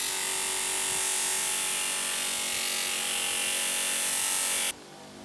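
Bench grinder running with a polishing wheel, the small metal sleeve of a ratcheting screwdriver held against it: a steady motor hum under a high hiss where the wheel rubs the metal. It cuts off suddenly about five seconds in.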